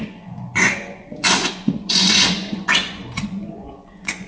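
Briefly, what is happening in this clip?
Close-up eating sounds of a person gnawing and sucking meat off a lamb chop bone.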